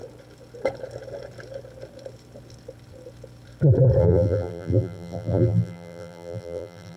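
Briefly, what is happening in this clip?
Muffled underwater sounds of a diver moving over a reef: scattered knocks and clicks.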